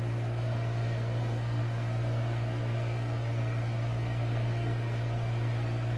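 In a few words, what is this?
motor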